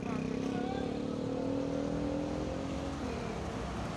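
Diesel engine of a John Deere CP-series motor grader driving past, a steady drone whose pitch sinks slightly and fades about three seconds in.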